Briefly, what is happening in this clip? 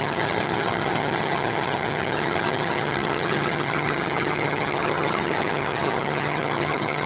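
Engine idling steadily, starting abruptly just after the opening and keeping an even, unchanging sound throughout.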